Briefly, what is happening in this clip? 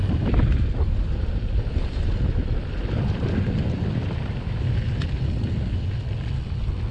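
Wind buffeting the camera's microphone as a mountain bike rides fast down a dirt trail, with a steady low rumble from the tyres and scattered clicks and rattles from the bike over bumps.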